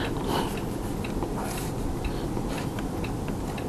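Felt-tip marker drawing lines on a whiteboard: a scatter of faint, short scratchy strokes over low steady room noise.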